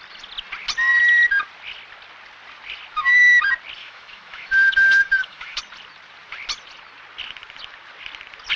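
A small hand-held whistle blown in three short held notes, each a clear steady tone, followed from about five and a half seconds in by scattered short, high bird chirps.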